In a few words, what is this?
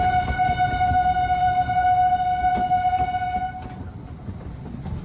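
train horn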